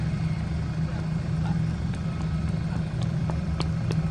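Airbus A320's IAE V2500 turbofan engines running at low taxi thrust, a steady hum with a thin whine above it as the airliner rolls slowly. A few light clicks near the end.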